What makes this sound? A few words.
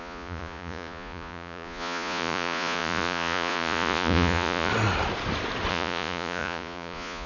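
river water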